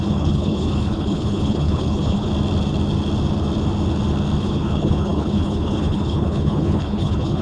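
Arc welding on a steel pipe: the steady crackle and hiss of the welding arc over a constant electrical hum from the welding machines.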